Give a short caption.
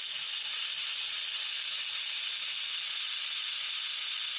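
Steady, loud hiss from the speaker of a powered-up Lionel Railsounds II sound board, with no chuffs.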